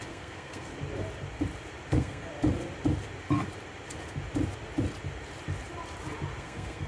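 Pestle pounding and mashing boiled potatoes into a spice paste in a mortar: dull, irregular thuds, sometimes two or three a second, with the pestle scraping the potato between strokes.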